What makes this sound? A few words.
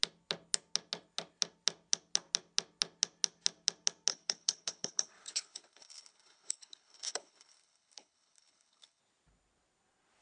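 hammer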